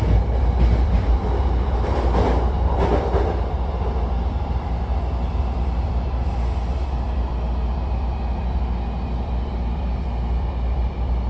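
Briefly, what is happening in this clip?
Inside a Hankyu electric train car while it is moving: a steady rumble of wheels and running gear, with frequent clicks of the wheels over the track.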